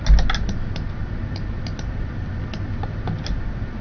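Computer keyboard keys clicking, irregular and scattered, about a dozen presses in four seconds, with a low thump about a third of a second in.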